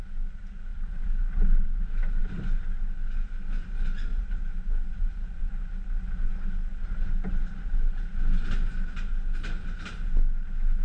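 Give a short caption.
Pickup truck driving on a rough dirt track while towing an off-road camper trailer: a steady low rumble.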